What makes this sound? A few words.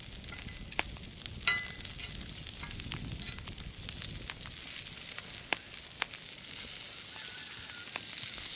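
frying sausage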